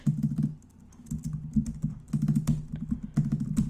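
Typing on a computer keyboard: quick runs of keystrokes with a short pause about a second in.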